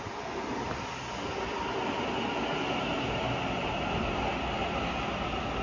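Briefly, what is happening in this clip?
Sydney Trains double-deck electric suburban train running into an underground station platform: a loud, steady rumble of wheels and running gear, echoing off the station walls.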